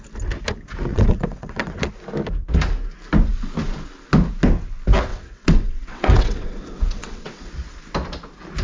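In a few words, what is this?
snow shovel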